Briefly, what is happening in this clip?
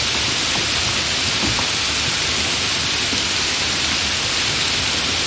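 Steady rain falling: an even hiss of many drops that neither builds nor eases, with faint individual drop ticks.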